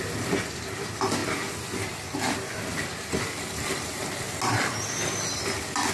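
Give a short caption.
Metal spoon stirring a spinach, fenugreek and tomato curry in a metal kadai, scraping and knocking against the pan over a steady sizzle of the simmering greens. A few sharp knocks of spoon on pan.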